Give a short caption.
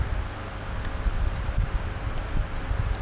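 Computer mouse clicking irregularly, a dozen or so clicks, several in quick pairs, as letters are picked one at a time.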